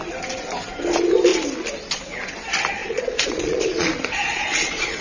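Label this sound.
bird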